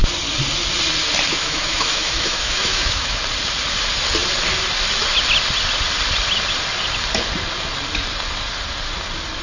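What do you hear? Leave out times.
Chopped sanche shak greens sizzling in hot mustard oil in an aluminium wok over a wood fire, the sizzle starting as the greens go in and growing louder. A spatula stirs through them.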